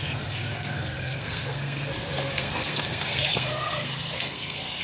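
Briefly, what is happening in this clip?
Many small birds chirping and twittering over one another in a continuous chorus, over a low steady hum.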